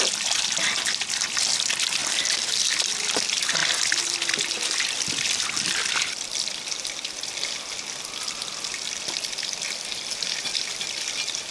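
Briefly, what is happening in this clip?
A stream of water pouring from a bamboo pipe and splashing onto fish in a bamboo basket as they are rinsed by hand. A few sharper splashes come early.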